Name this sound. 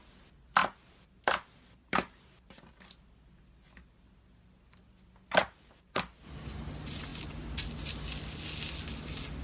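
slime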